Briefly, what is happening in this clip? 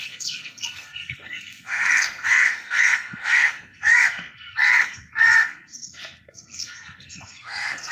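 Birds calling over and over.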